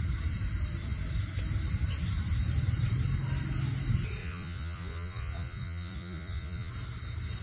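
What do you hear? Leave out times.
Crickets chirping in a steady, rapid, high-pitched trill.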